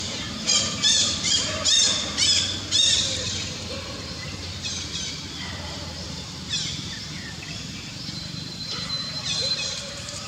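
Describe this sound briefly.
Birds chirping outdoors.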